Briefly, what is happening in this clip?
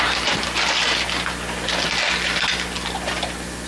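Dogs tearing and crinkling gift wrapping paper with their mouths and paws.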